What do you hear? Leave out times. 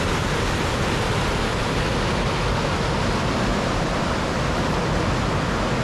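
Steady rushing and churning of a class II whitewater rapid, river water pouring over and around rock ledges.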